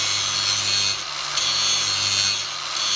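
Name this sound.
angle grinder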